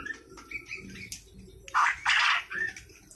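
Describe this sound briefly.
A quail calling.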